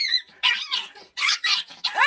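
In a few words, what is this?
dog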